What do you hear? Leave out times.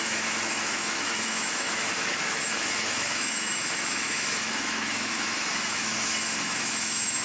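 Two British Army AW159 Wildcat helicopters running close by, one landing beside the other. Their twin turboshaft engines give a steady high turbine whine over the continuous rotor noise.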